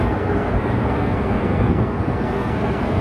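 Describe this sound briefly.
Ship's machinery running steadily: a constant low hum with several steady tones over an even rushing noise.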